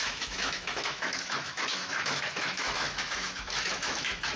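Hail and heavy rain falling on a hard courtyard floor and surfaces: a dense, steady rush of many small, sharp hits.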